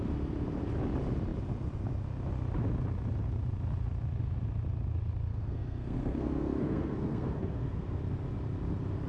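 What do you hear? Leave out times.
Yamaha Aerox 155 scooter's single-cylinder engine running steadily under way, its pitch shifting a few times as the speed changes, over road and wind noise.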